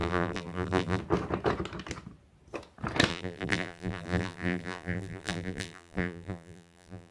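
Crinkling and small clicks of a foil-lined freeze-dried meal pouch as its zip-lock top is pressed shut, followed by the rustle of a paper pouch being folded closed. The sound comes in irregular crackles and ticks, with a short pause partway through.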